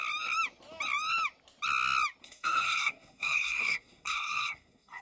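Suspension footbridge squeaking in time as it is bounced: about eight high squeaks, nearly two a second, each rising then falling in pitch, fading out near the end.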